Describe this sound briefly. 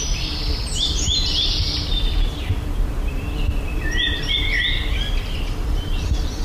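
Birds chirping and calling in two bursts of quick rising chirps.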